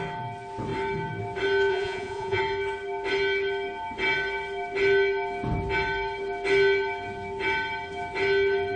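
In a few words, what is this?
church bell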